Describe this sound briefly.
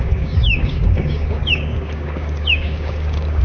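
Osprey calling.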